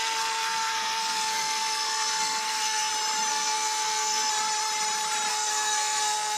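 A football commentator's long held goal cry, "gooool", sustained on one steady note that sags slightly in pitch, over stadium crowd noise.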